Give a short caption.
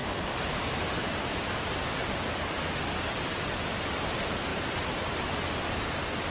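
Ocean surf making a steady, even rush, with no single wave breaking out above the rest.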